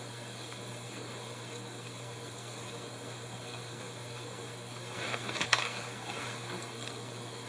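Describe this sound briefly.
Steady low background hiss and hum of a quiet room.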